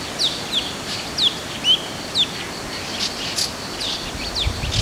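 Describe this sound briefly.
Several forest birds calling together: a dense, continuous stream of short, high chirps and sharp ticks over a steady faint hiss.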